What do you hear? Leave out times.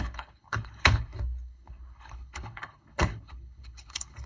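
Plastic toy Lamborghini Urus being handled.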